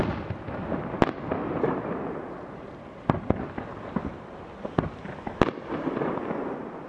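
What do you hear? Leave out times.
Aerial firework shells bursting overhead, a long series of sharp bangs, several close together at times, each trailing off in a drawn-out echo.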